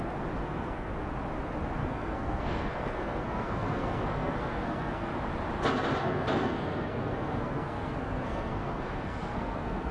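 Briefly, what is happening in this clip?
Steady noise of a jetfoil hydrofoil running foilborne across the harbour, its gas turbines driving water jets.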